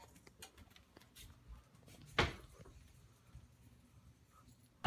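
A fidget spinner being handled and tossed at a kitchen counter: faint light clicks, one knock about two seconds in, and a quick run of loud clatters near the end as it hits the counter.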